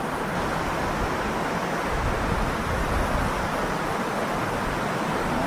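Steady rush of a mountain stream running over rocks, with wind rumbling on the microphone.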